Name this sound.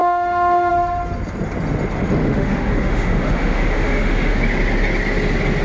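diesel locomotive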